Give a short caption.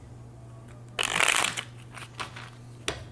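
A deck of tarot cards shuffled by hand.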